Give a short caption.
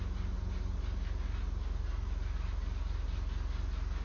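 Truck's diesel engine running steadily, driving the hydraulics of a truck-mounted loader crane as it lifts a load, with a constant low hum.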